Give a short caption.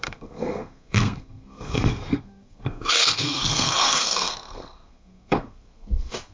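A run of separate knocks, clinks and scrapes of a glass and tableware being handled on a hard tabletop.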